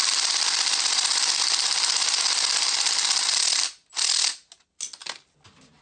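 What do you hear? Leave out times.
Cordless drill spinning the clamp bolt on an ECM blower motor's mounting band: a short burst.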